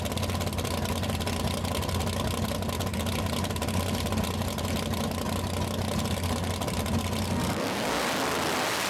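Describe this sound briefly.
Big-block Chevy V8 in a 1967 Camaro idling steadily.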